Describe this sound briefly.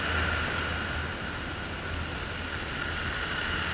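Sea waves breaking and washing over a rocky shore.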